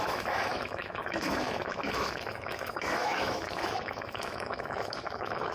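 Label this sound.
simmering curry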